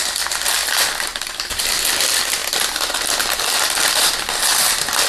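Packaging being rummaged through and handled: packing paper and wrappers crinkling and rustling in irregular crackly flurries, louder about a second in and again near the end.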